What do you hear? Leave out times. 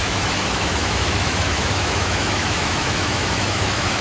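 Steady, even rush of water churning into a koi pond, with a low hum underneath.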